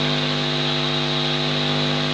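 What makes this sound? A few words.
electrical hum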